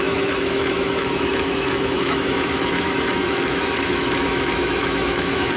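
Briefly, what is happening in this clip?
Small Wolf & Jahn bench lathe running steadily in its fastest speed step, at about 1200 rpm: the electric motor, belt drive and spindle give a steady hum with a fast, even ticking over it.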